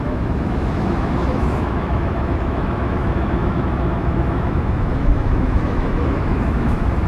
Sound effects > Other
AMBPubl Cinematis FieldRecording TunnelAmbience Distant
A moderate city ambience near a tunnel with traffic layers and distant tunnel resonance. Recorded with a Zoom H1. --- The big Year-End Holiday discount is here. Get my entire discography at 90% off. Enjoy — and have fun!
ambience, bike, car, city, distant, environmental, field-recording, layers, people, resonance, street, traffic, tunnel, urban